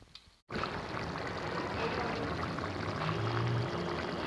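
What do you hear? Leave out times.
Thin curry gravy with potato and cauliflower simmering in a pot and being stirred with a metal spoon.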